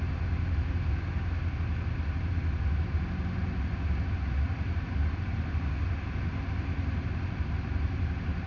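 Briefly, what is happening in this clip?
Cessna 172's piston engine and propeller droning steadily as heard inside the cockpit, on approach to a runway.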